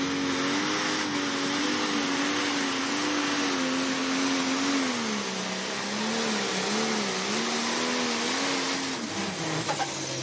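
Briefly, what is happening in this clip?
Pro stock pulling tractor's turbocharged diesel engine at full power pulling a weight transfer sled.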